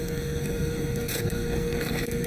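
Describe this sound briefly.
Light scattered clicks and taps of a screwdriver and screws being worked into a TEAC X-1000R reel-to-reel deck's metal front panel.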